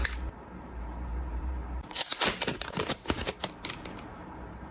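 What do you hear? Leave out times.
Hands handling small packaged hair accessories: plastic packaging rustling and crinkling in short bursts, with light clicks.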